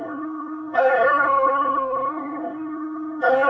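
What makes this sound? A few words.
church bell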